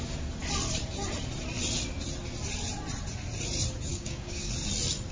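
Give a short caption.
Felt-tip marker scratching in short strokes on folding paper while tracing around a foot, with a few brief high squeaks. The marker seems to be running dry.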